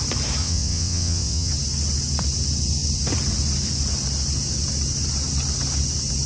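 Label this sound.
insects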